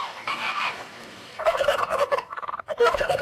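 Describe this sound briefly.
Domestic turkeys gobbling, call after call in repeated rattling bursts.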